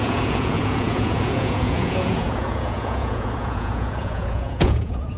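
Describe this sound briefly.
Semi truck's diesel engine idling steadily.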